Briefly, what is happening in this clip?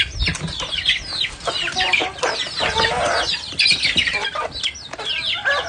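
Chickens clucking, with many short, quickly falling calls close together.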